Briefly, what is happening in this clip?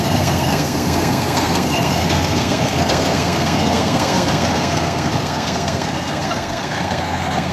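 Malkit 997 combine harvester cutting and threshing wheat: its diesel engine, header and threshing machinery running together in a loud, steady mechanical din.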